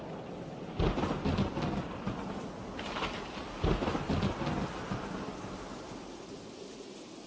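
Steady rain with low rumbles of thunder, the two loudest about half a second in and about three and a half seconds in; the rain eases off toward the end.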